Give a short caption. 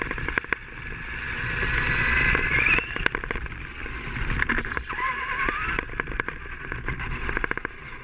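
Onboard sound of an electric RC race car running on carpet.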